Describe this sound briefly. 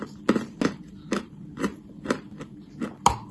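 A person biting and chewing chalk close to the microphone.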